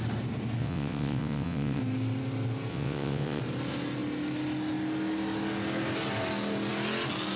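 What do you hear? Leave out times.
A field of dirt-track street stock race cars running together: a steady, loud engine drone.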